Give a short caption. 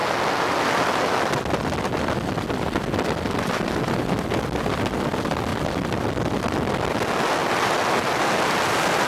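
Wind rushing over a microphone moving at downhill speed, mixed with the hiss of wheels on wet asphalt.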